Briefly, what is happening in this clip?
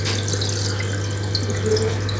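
Aquarium filter running: water trickling and splashing at the surface with many small drips, over a steady low hum.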